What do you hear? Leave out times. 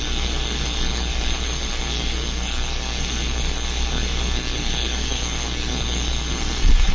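Computer keyboard typing.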